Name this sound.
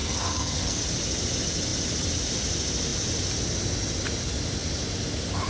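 insects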